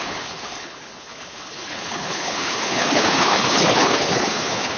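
Rushing wash of surf-like water noise that swells to its loudest about two and a half seconds in and then slowly eases.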